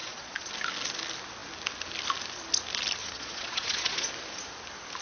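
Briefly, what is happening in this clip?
Small songbirds chirping around a stone birdbath: repeated short, high chirps, with brief bursts of splashing as birds flutter and bathe in the water.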